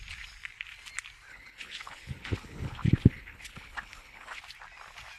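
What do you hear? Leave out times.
Footsteps crunching on a crushed-gravel path and stone steps, a steady scatter of small crunches.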